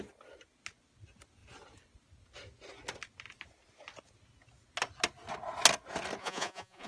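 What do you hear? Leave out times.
Irregular clicks, knocks and plastic rattling of a VHS cassette being handled and loaded into a VCR.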